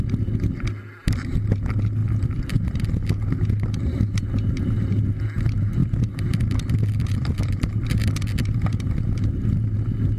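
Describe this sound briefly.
Mountain bike riding a dirt trail, heard through a camera mounted on the bike: a steady low rumble of tyres and wind with frequent rattles and knocks from the bike over the rough ground.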